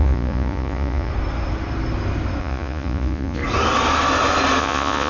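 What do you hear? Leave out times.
A low steady hum.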